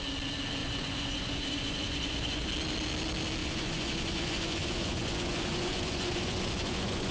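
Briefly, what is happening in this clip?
FPV quadcopter's motors and propellers whining in flight, picked up by the onboard camera.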